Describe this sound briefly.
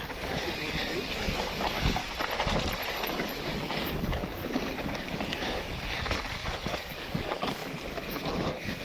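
Mountain bike descending a rough dirt singletrack at speed: steady wind buffeting on the microphone, with tyre noise on the dirt and the bike rattling and knocking over bumps.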